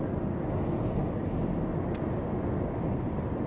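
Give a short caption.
Steady road noise of a moving vehicle heard from inside: a continuous low rumble of tyres and engine at cruising speed.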